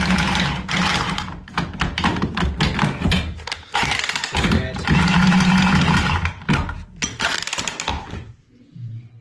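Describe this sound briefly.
Knocks and clatter of hand work on copper heating pipework.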